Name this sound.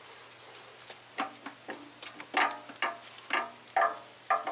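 camshaft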